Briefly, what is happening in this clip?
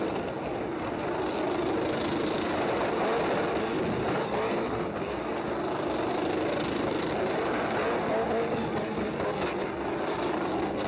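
Pickup trucks doing burnouts: engines held at high revs while the rear tyres spin on the pavement, a loud, steady din with no letup.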